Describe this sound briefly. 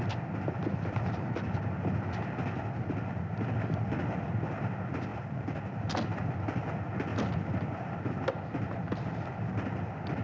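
Steady rumble of a moving passenger train heard from inside the carriage, with a few short sharp knocks and clicks now and then.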